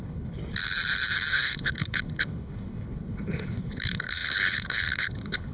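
Fishing reel buzzing in two rasping bursts of about a second each, about a half and three and a half seconds in, as line runs through it. A low steady hiss lies underneath.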